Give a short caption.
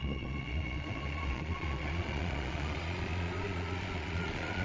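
Adelaide Metro 4000 class electric multiple unit running along the track: a steady low rumble of wheels and running gear.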